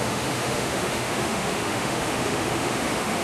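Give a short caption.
Floodwater rushing and churning fast down a street in a steady, unbroken rush of water.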